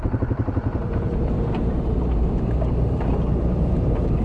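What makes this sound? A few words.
ATV engine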